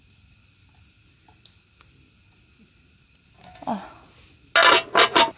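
Metal pot lid set onto a camp cooking pan, clattering in three quick ringing clangs about four and a half seconds in and one more sharp clack near the end, after a short squeak. Faint crickets chirp steadily underneath.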